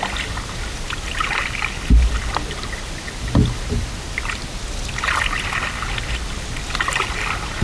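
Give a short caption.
Canoe paddling: a paddle dipping and pulling through the water.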